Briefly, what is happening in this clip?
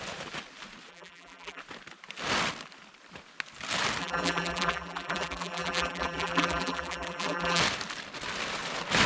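Green nylon sheet rustling and crinkling in irregular bursts as it is pulled out of a bag, shaken open and spread on the ground.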